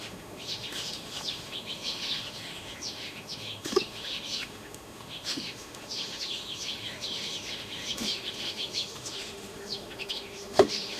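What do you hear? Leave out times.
Small birds chirping steadily in the background.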